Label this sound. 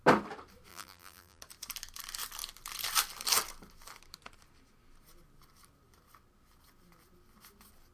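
foil card pack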